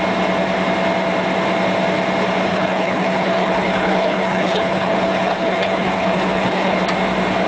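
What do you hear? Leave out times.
Cessna 208B Grand Caravan's Pratt & Whitney Canada PT6A turboprop running at taxi power, heard from inside the cabin: a steady propeller drone with a high turbine whine over it.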